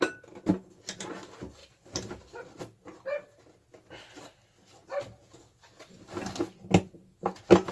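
Dogs barking on and off in the background, mixed with short clicks and knocks of hands handling and prying at the plastic fresh air box housing of a VW Type 3.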